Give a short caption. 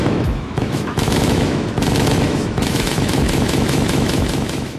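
Pyrotechnics and fireworks going off in a fast string of sharp bangs and crackles. A few single bangs come first.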